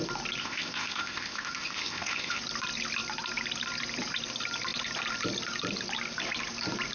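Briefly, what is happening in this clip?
Ceramic cat drinking fountain running: water spilling from the spout and trickling down into the bowl, with many small drips and irregular deeper plops, over a low steady hum.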